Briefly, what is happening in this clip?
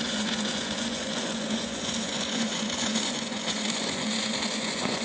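Shielded metal arc (stick) welding with a 7018 electrode at 80 amps: the arc gives a steady crackle with a faint steady hum underneath.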